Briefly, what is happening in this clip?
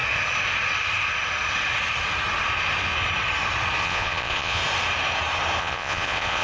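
Boeing 737 twin CFM56 turbofan engines at low taxi thrust, a steady jet whine over a rushing roar with no spool-up, as the airliner turns and taxis on the runway.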